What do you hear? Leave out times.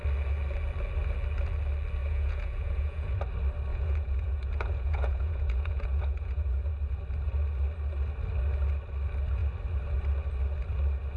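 Wind buffeting the microphone of a camera carried on a moving bicycle: a steady low rumble, with a few brief knocks scattered through it.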